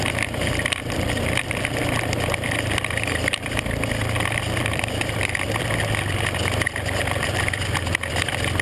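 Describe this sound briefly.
Vehicle engine running under way on a gravel dirt road.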